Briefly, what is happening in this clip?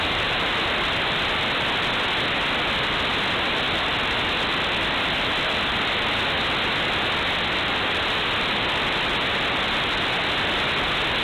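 Loud, steady hiss like static from an 808 keychain camera's microphone on a Hubsan Spyhawk RC plane in flight, with no distinct motor tone or other sound standing out.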